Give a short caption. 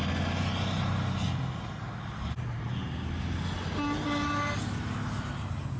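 A semi truck's horn blows.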